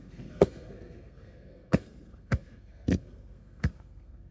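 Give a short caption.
Aerial fireworks going off.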